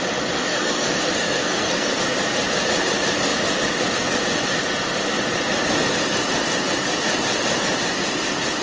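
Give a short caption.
Hair dryer running steadily, a loud rush of air with a constant whine.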